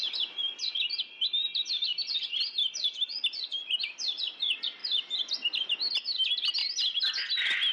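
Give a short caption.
Lombok yellow white-eyes (kecial kuning, a Zosterops white-eye) singing in fast, dense runs of high chirps and twitters.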